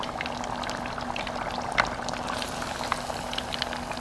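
Beer-battered sturgeon chunks deep-frying in hot oil: a steady sizzle dotted with many small pops and crackles, with one sharper click about two seconds in. The chunks are golden brown and done.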